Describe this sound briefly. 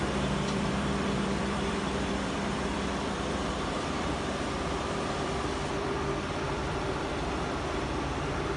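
Screw air compressor with booster running, a steady machine hum with a low rumble and held tones.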